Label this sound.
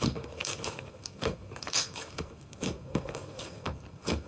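slime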